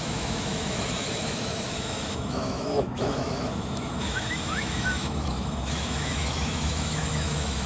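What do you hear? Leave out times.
Parrot AR.Drone quadcopter's rotors buzzing steadily as it flies.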